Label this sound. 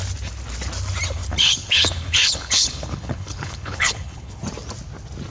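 monkey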